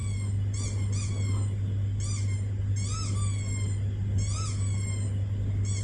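Squeaky toy ball squeaking, about seven short, high squeals that rise and fall in pitch at uneven intervals, played through a laptop speaker.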